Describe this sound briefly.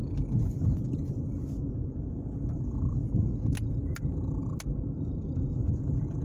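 Low, steady road and engine rumble inside a moving car's cabin, with a few scattered light clicks.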